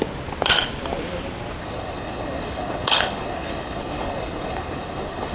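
Baseball bat hitting a pitched ball, three sharp cracks about two and a half seconds apart as the batter takes successive swings in batting practice.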